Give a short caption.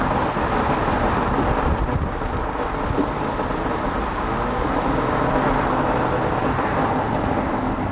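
Turbocharged 1.5-litre four-cylinder of a 2017 Honda Civic Si, with a catless downpipe and muffler delete, heard from inside the cabin as the car slows from highway speed. The exhaust note runs steadily under a constant rush of road and wind noise.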